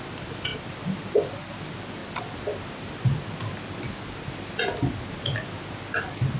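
Computer keyboard and mouse clicks, a handful of short, sharp, irregularly spaced taps, as a line of text is copied and pasted; the loudest come about four and a half and six seconds in.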